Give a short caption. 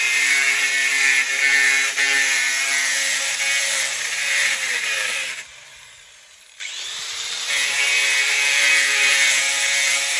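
Corded angle grinder grinding rust and flaking paint off a steel post.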